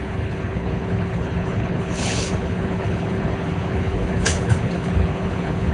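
Electric bus heard from inside the cabin: a steady low drone with a constant whine running through it. A short hiss comes about two seconds in, and a sharp click just under four and a half seconds in.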